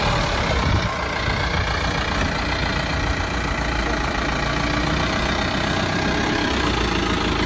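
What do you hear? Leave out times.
Mahindra Bolero 4x4 pickup's engine running at low revs as the truck crawls over rough ground, its pitch rising and falling a couple of times.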